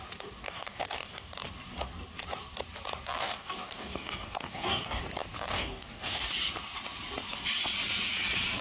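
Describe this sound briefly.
Andrew Barclay 0-6-0 saddle-tank steam locomotive rolling slowly into the platform, with a run of sharp clicks and clanks from its wheels and motion.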